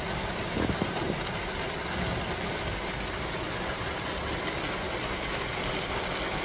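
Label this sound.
rain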